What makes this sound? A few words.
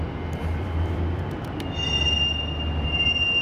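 train wheels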